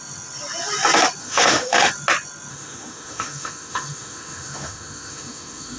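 Cordless drill-driver running in four short bursts, about a second to two and a half seconds in, driving screws into the scooter's plastic body panels, followed by faint ticks.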